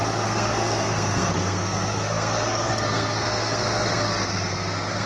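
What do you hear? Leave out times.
Heavy diesel engines running steadily during a cable recovery of a tipped track loader.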